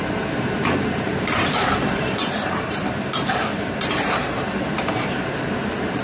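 Metal spatula stirring spice paste and potato pieces frying in oil in a kadai: a steady sizzle, with the spatula scraping and knocking against the pan about six times.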